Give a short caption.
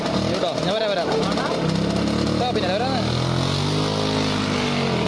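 Two-stroke single-cylinder engine of a Lambretta 150 scooter running.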